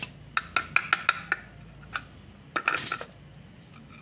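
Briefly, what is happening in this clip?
Thin steel E-I laminations of a small power transformer's core being prised out and dropped, while the core of a burnt-out transformer is being dismantled.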